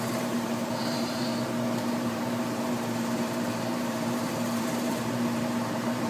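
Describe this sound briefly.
Geothermal heat pump running under refrigerant charge.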